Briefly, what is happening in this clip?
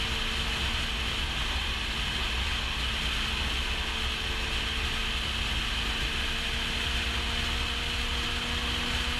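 Kawasaki Z750's inline-four engine running steadily at highway speed, its pitch creeping slowly upward as the bike gains speed, under heavy wind rush on the microphone.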